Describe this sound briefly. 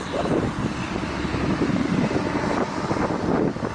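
Steady road-traffic noise with a low engine hum.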